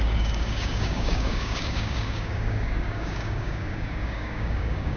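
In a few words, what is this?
lettuce leaves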